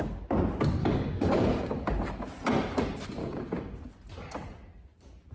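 BMW M3 E93 front bumper reinforcement beam knocking and clanking against the car's front crash structure as it is fitted by hand. The sharpest knocks come about a half, one and a half and two and a half seconds in, then fewer and fainter ones follow.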